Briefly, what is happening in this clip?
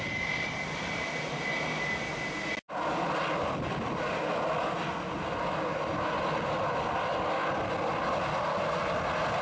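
Airbus A321 jet engines on final approach.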